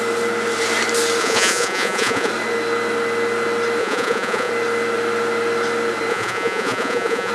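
A steady machine hum with a constant mid-pitched whine, as from a running household appliance, with a few brief soft rustles of a hand stroking a dog's head about a half to one and a half seconds in.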